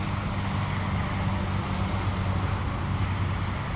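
Quadcopter's Walkera MX400 motors and propellers humming steadily in flight, with a low rumble of wind on the microphone.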